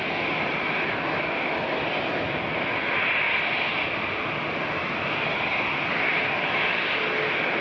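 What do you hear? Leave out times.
Airbus A330-900's Rolls-Royce Trent 7000 jet engines running at low taxi power.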